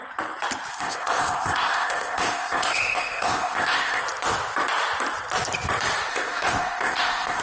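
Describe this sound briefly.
Table tennis rally of forehand topspins: a quick, uneven run of sharp ball clicks off rackets and table.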